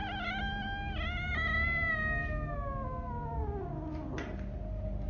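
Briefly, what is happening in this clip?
A domestic cat's long yowl that wavers.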